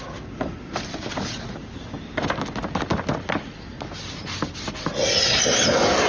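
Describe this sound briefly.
Scattered rubbing and clicking handling noises.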